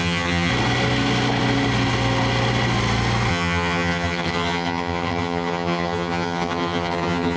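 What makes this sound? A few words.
excavator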